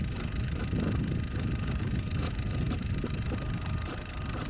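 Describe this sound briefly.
Wind buffeting the microphone with a continuous low rumble, with scattered small ticks and water slaps on a small skiff at sea.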